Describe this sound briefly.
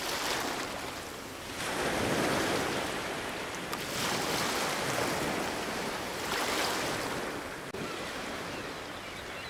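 Ocean surf.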